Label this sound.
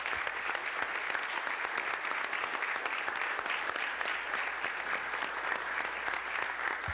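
applause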